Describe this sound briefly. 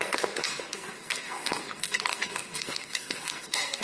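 Shih Tzu wriggling and rolling on a wooden floor: irregular scuffling and clicking sounds.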